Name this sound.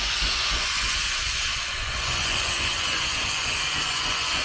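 power tool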